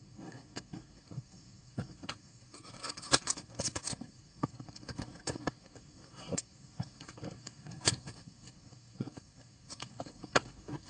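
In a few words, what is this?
case panels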